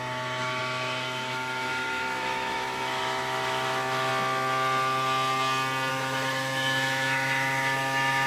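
QIDI Plus 4 3D printer running its input-shaping calibration, its stepper motors shaking the toolhead at a series of frequencies. The result is a loud buzzing hum made of many steady tones that shift slowly as it goes and grow a little louder.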